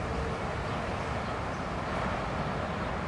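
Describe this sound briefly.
Two coupled D1 diesel multiple units running past: steady rolling noise of the carriages on the rails, with a diesel engine's drone from the power car.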